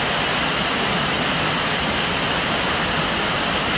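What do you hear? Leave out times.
Steady rain, with rainwater pouring from a plastic downpipe and splashing onto the lid of a large water jar: an even, constant rush of falling and splashing water.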